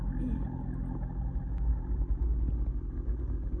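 Dodge Charger Widebody's V8 idling with a steady low rumble.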